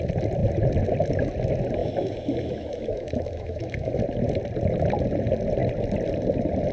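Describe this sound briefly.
Underwater scuba breathing heard through a waterproof camera housing.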